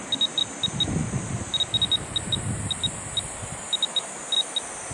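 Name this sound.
radiation monitor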